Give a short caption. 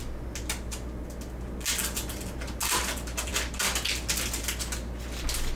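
Trading card packs and cards being handled, giving a run of small clicks and rustles.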